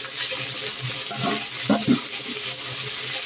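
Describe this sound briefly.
Chopped onion and tomato sizzling in hot oil in a steel kadai, with a spatula scraping and knocking against the pan now and then as they are stirred.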